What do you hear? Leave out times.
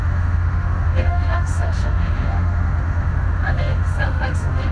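A twin-engine motorboat's engines running steadily under way, a loud, even low drone heard from inside the wheelhouse. A voice talks briefly over it a few times.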